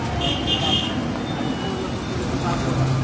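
Street traffic noise with vehicle engines running nearby, and a brief high steady tone about half a second in.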